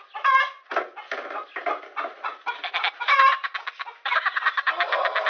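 Chicken clucking in a rapid run of short calls, busiest in the second half.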